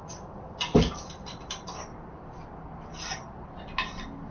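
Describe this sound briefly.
Metal clanks and knocks from a 2015 Kia Soul 1.6 GDI engine block with its torque converter attached as it is gripped and tilted on a concrete floor.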